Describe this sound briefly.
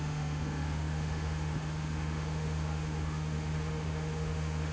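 Motorboat engine running steadily at speed under the load of towing an inflatable tube, a constant low drone, with the rush of the churning wake behind it.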